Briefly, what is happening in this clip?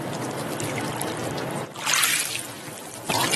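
Sea water washing and trickling among shore rocks and tide pools, a steady wash with a few faint short splashes.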